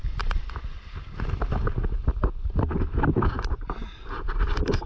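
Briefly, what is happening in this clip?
Low rumbling wind buffeting the microphone of a camera held just above the sea.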